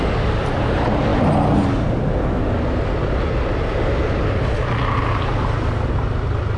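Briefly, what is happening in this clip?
Ride on a motor scooter through town traffic: a steady low engine hum under continuous road and traffic noise.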